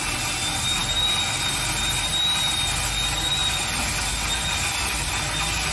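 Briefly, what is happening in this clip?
Large wood chipper running steadily: a thin, slightly wavering high whine over a low engine rumble.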